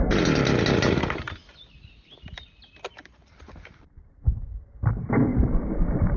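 Stihl brushcutter's small petrol engine winding down and stopping about a second in. After a quiet pause it is pull-started cold on the choke, with a sharp knock about four seconds in, and it is running again from about five seconds in.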